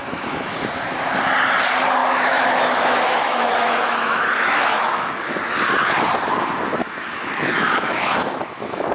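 Wind buffeting the microphone of a camera carried on a moving bicycle, swelling and easing in gusts and loudest in the first half, with a faint steady hum under it for the first few seconds.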